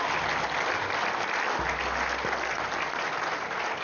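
Audience applauding, with two sharp knocks about two and a half seconds in.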